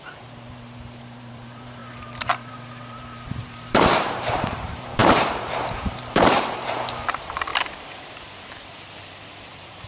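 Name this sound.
pistol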